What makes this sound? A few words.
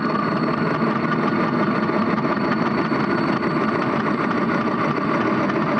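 electric motor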